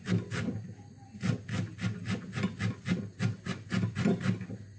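Knife chopping fresh coriander on a cutting board: quick knocks of the blade on the board, about five a second, with a short pause about a second in.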